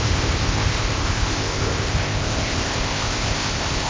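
Steady rushing noise of Niagara's Horseshoe Falls pouring down past the open end of a rock tunnel behind the falls, deep and even.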